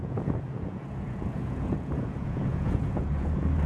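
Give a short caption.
Engine and road noise of a red Chiang Mai songthaew (shared pickup-truck taxi), heard from the passenger bench: a steady low drone with wind buffeting the microphone and a few light rattles.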